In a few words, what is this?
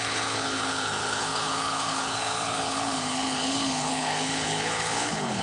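truck engine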